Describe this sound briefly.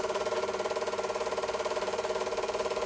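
Super 8 film projector running: a steady mechanical whir and hum with a few fixed tones over a hiss, unchanging throughout.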